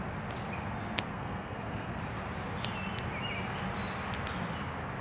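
Steady distant expressway traffic drone, with a few short high chirps and several sharp clicks scattered over it.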